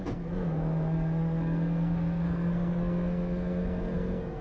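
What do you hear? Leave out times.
Peugeot 205 rally car's engine heard from inside the cabin, running hard at a steady note on a straight.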